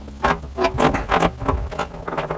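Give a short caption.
Irregular clinks, rattles and scrapes of metal being handled as the Mathey Dearman pipe beveler is repositioned and set up on a steel pipe, coming in short uneven clusters.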